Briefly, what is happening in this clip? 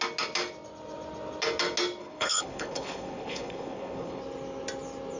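Stick arc-welding electrode struck in short bursts on a thin square steel tube: two brief arc crackles.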